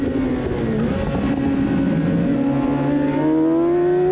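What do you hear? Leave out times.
Suzuki GSX-R600's inline-four engine at racing speed, heard from on board with wind rushing past.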